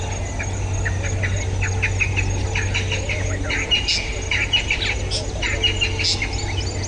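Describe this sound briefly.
Dawn chorus: many birds calling and chirping over a steady high insect trill, with a steady low hum underneath.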